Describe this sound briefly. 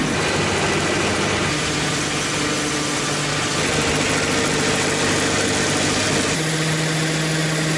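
Log-rounding (cylindering) machine running: its electric motors hum steadily while the cutter head shaves a log with a constant rushing noise. The hum's pitch changes abruptly a few times.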